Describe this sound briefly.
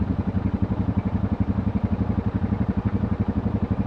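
ATV engine running steadily at low revs as the machine creeps down a steep slope.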